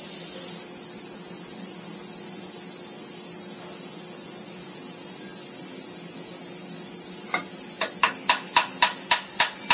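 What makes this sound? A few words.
hammer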